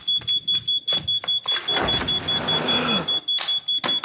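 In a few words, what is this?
alarm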